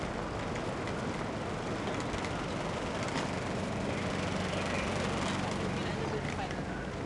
Walking in New York City (Lexington Ave)
Walking down Lexington Avenue, NYC. Sound of traffic, sirens, people walking and pushing suitcases.
Avenue, Cars, City, Field-recording, Lexington, Manhattan, New, NYC, Sirens, Street, suitcases, Traffic, Urban, York